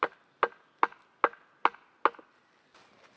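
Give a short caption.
Hammering by hand.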